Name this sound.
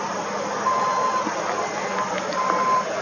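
reversing alarm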